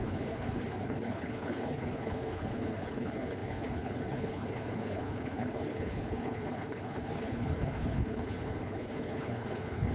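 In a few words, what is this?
hum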